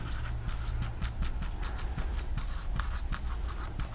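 Marker writing on a whiteboard: an irregular run of short, quick strokes as words are written out, over a low steady hum.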